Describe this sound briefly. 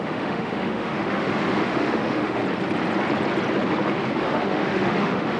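River water flowing.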